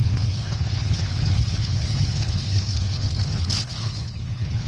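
Engines of vintage jalopy race cars running with a steady low rumble as the cars pass close by, with a brief sharp click about three and a half seconds in.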